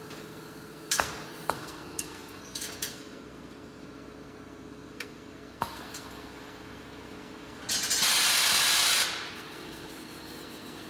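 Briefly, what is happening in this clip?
Thermoforming machine running with a steady hum, giving several sharp clanks and clicks as its clamp frame and platens cycle.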